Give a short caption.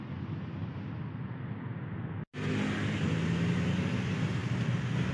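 Steady road traffic noise from passing cars.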